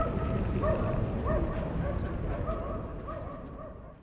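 A dog yipping over and over, about one and a half yips a second, over steady low background noise. The sound fades out near the end.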